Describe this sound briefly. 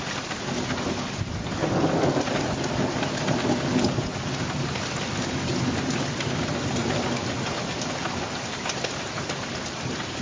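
Thunderstorm: steady rain falling throughout, with two long rolls of thunder.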